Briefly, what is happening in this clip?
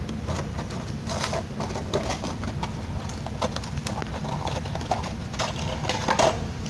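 Metal deck screws and a wooden board being handled on a tile floor: scattered clicks and knocks.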